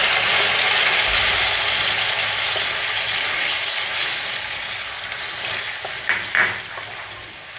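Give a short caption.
Fried masala paste and potatoes in a hot non-stick pan sizzling hard as water is poured in, the hiss slowly dying away as the gravy settles to a simmer.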